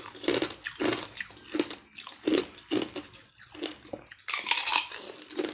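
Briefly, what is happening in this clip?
Biting and chewing of clear, dome-shaped candies with a red filling: a dense, irregular run of crisp crunches and clicks, close to the microphone.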